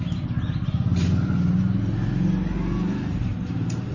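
Low, rippling engine rumble of a passing motor vehicle, swelling about a second in and easing near the end, louder than the scissors. Under it, large tailoring scissors cut through cotton fabric, with one crisp snip about a second in.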